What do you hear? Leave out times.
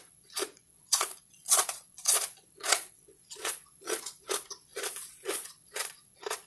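Close-up crunchy chewing of crispy bacon.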